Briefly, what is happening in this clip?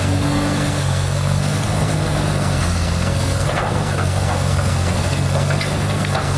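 Caterpillar 325C excavator's diesel engine running under working load, its pitch shifting a little as the hydraulics move the boom and drag a steel shuttle box, with a few faint knocks.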